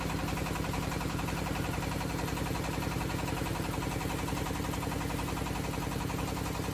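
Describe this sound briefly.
Engine of the small wooden boat carrying the camera, running steadily at close range.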